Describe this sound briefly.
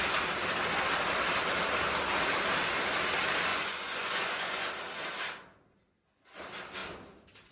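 Reciprocating saw (Sawzall) cutting through a galvanized sheet-metal furnace return boot.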